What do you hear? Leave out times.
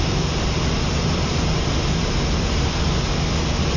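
Helicopter in steady flight: a loud, even low drone with a thin, steady high whine over it.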